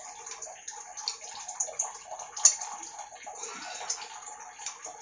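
Hot frying oil crackling and sizzling faintly in a kadai as fried onion slices are lifted out with a metal slotted spoon, with light clicks of the spoon on the pan and one sharper click about halfway through.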